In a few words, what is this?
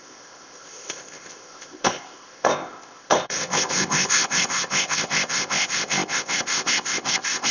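bamboo cutting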